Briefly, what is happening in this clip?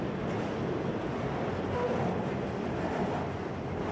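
Autorack freight cars rolling past at close range: a steady rumble and rattle of steel wheels on rail, with occasional clacks.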